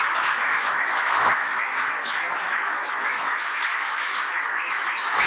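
A small audience applauding, a steady patter of clapping that grows louder again near the end.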